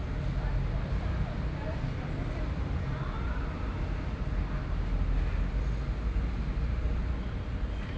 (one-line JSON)
{"title": "Zhongzheng Rd., Hualien City - in the street", "date": "2013-11-05 14:53:00", "description": "Being ready to start business and shopping street cleaning, Binaural recordings, Sony PCM D50 + Soundman OKM II", "latitude": "23.98", "longitude": "121.61", "altitude": "12", "timezone": "Asia/Taipei"}